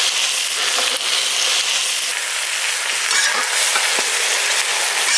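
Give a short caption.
Raw turkey meat sizzling loudly as it goes into hot sesame oil in a kadai.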